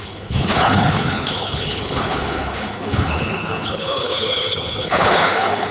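Squash rally in an echoing court: the ball cracks off rackets and walls about five times, with short squeaks of shoes on the wooden floor between the hits.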